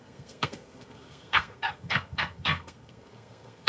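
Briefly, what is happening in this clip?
Clicks and clacks of a clear plastic stamp-cleaning case being opened and handled, mixed with short squeaks as acrylic-mounted rubber stamps are rubbed on the damp scrubber pad.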